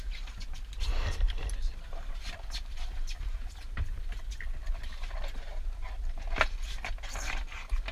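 Scuba gear handled on a dive boat deck: scattered light clicks and knocks of equipment and hoses, with short breathy hisses, over a steady low rumble.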